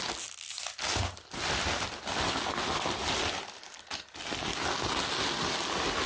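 Thin black plastic mailer bag crinkling and rustling as it is handled and pulled open, in several bursts with short pauses.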